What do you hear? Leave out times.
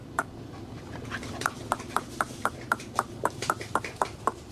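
White Bắc Hà puppy feeding from a stainless steel bowl, making quick clicks against the metal. A few scattered clicks come first.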